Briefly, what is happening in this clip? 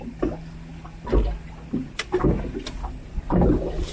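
Irregular knocks and thumps in an inflatable PVC boat, as things are moved and handled aboard.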